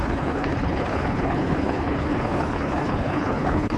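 Steady city street noise: a constant rumble of traffic and machinery beside an elevated railway line, with a faint low hum.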